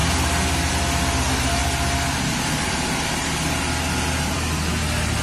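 New Holland 3630 tractor diesel engines running at low speed as the tractors move, a steady low throb with an even firing pulse.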